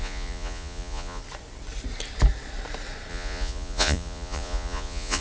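Stack of baseball trading cards being flipped through by hand, card edges sliding and snapping against each other: irregular light clicks, with louder snaps about two and three and a half seconds in.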